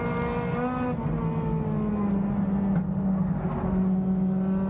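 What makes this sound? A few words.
race car engine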